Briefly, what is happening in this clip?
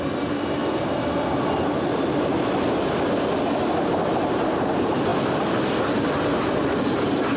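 Freight cars rolling past on steel wheels.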